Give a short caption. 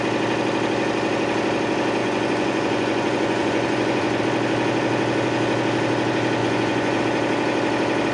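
Maruti 7.5 HP piston air compressor on a 500-litre tank running steadily, its electric motor driving the finned cylinder pump with an even mechanical hum and clatter.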